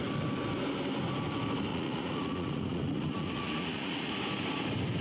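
L&T 1190 single-drum road roller running, its diesel engine making a loud, steady noise. Over it a beeper sounds short, even beeps about once a second.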